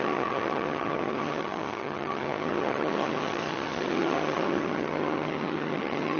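Airbus A380's four Rolls-Royce Trent 900 turbofans running at takeoff power as the jet climbs out just after liftoff: a steady rush of engine noise with a thin whine over it.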